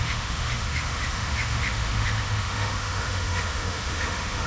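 Ducks quacking in a quick run of short calls, thinning out later, over a steady low background rumble.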